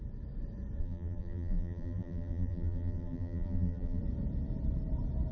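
A low, rumbling drone with a few faint steady tones above it, swelling in over the first couple of seconds and then holding steady. It is presented as the sound of planet Earth: radio emissions picked up in space and rendered as audible sound.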